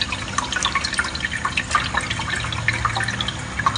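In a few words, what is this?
cat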